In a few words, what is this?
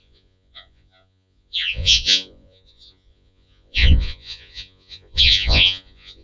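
budgerigar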